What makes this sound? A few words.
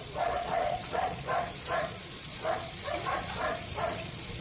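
dog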